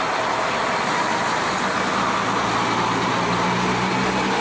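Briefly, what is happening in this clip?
Diesel railcar engine running as the train pulls out, its pitch rising as it gathers speed.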